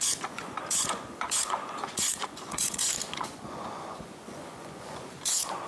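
Socket ratchet clicking in short runs as it turns a Honda Grom's crankshaft by hand, rotating the engine toward top dead center on its timing marks. The runs come every second or less, then pause for a couple of seconds before a last run near the end.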